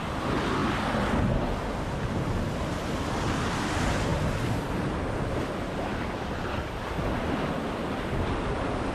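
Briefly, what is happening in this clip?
Water rushing and splashing along a water-park tube slide, with wind buffeting the microphone.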